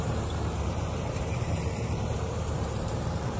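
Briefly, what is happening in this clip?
Combine harvester running steadily as it cuts standing wheat: a constant low engine drone under the rushing noise of the working machinery.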